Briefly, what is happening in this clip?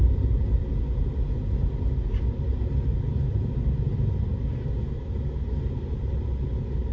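Steady low rumble of a car's engine and road noise heard from inside the cabin while driving, with a few faint clicks scattered through it.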